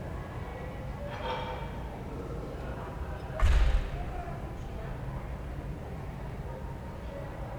Ascolto il tuo cuore, città. I listen to your heart, city. Several chapters **SCROLL DOWN FOR ALL RECORDINGS** - Sunday afternoon with passages of photo reliefs plane in the time of COVID19 Soundscape
"Sunday afternoon with passages of photo reliefs plane in the time of COVID19" Soundscape
Chapter LXV of Ascolto il tuo cuore, città. I listen to your heart, city.
Sunday May 3rd 2020. Fixed position on an internal (East) terrace at San Salvario district Turin, ffity four days after emergency disposition due to the epidemic of COVID19.
Start at 0:55 p.m. end at 2:09 p.m. duration of recording 01:14:32
Piemonte, Italia, 3 May 2020